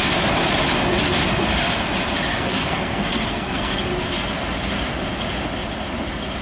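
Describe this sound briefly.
Freight train of covered hopper cars rolling through a curve, steel wheels rumbling and clicking over the rail.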